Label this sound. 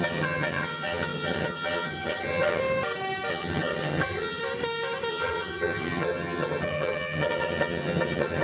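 bus horn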